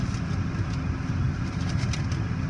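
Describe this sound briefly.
Steady low rumble of a car's engine and road noise heard inside the cabin as the car idles and creeps forward, with a faint steady hum and scattered light crackles.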